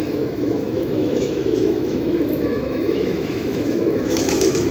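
Domestic fancy pigeons cooing steadily, an unbroken low rolling coo from several birds. A brief rustling noise breaks in near the end.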